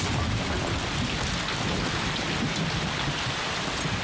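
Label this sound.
rain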